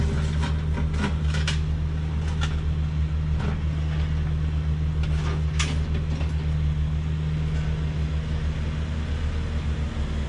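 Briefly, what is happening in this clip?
Heavy diesel construction equipment running steadily nearby, a deep continuous engine drone, with scattered knocks and clanks from the machines at work.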